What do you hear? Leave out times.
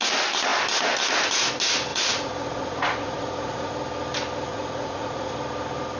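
Semi-automatic solenoid-valve air cannon firing quarter-inch steel BBs into a cardboard box.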